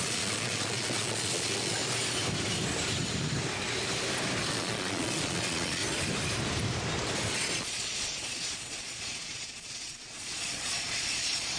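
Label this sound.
freight train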